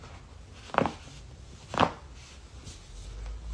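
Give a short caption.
Joints cracking.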